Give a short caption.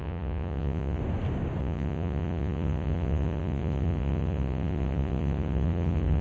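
Rainstorm ambience: a steady low rumble of wind on the microphone under a continuous hiss of rain.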